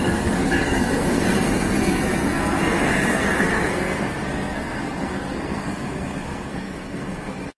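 Pakistan Railways diesel-hauled passenger train pulling in alongside a platform: the locomotive passes and the coaches roll by with steady wheel-on-rail noise that slowly fades as the train slows. A high squeal fades out about one and a half seconds in.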